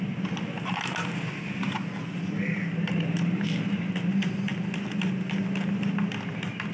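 Small irregular clicks and ticks of a screwdriver working the screws of a plastic extension-board casing as it is closed up, with a louder knock about a second in. A steady low hum lies underneath.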